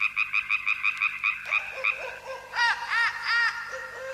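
Animal calls: a quick run of about eleven short pitched pulses that slow down over the first two seconds, then three short arching calls.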